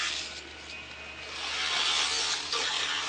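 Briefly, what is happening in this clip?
Small multi-blade gang rip saw slicing painted wooden boards into ruler strips.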